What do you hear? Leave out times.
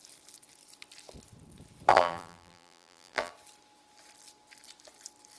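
A spatula scraping thick batter out of a bowl and knocking against a metal loaf pan.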